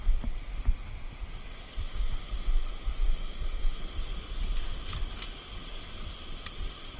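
Steady rush of running river water, with wind buffeting the microphone in uneven low gusts and a few light clicks.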